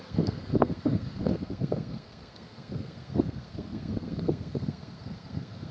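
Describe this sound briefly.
Honey bees buzzing around an open hive, the buzz swelling and fading repeatedly as bees move about.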